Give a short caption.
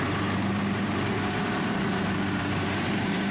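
Kubota DC-70 combine harvester running under load while cutting and threshing rice: a steady engine-and-machinery drone.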